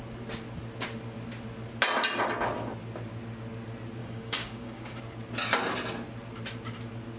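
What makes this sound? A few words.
power tool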